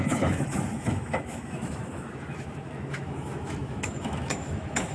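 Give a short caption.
Construction-site work noise: scattered sharp metallic clinks and taps, some with a short high ring, over a steady background.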